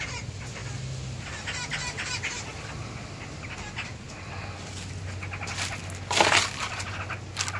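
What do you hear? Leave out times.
Young black-throated laughingthrush calling: bouts of short repeated calls through the whole stretch.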